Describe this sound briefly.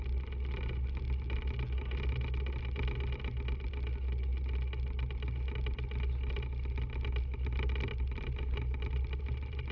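Single-engine Cessna 172's four-cylinder Lycoming engine and propeller running steadily, heard from inside the cabin as a loud, low, even drone.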